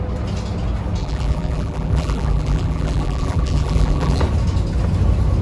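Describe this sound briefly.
Isuzu Erga KL-LV834L1 city bus under way.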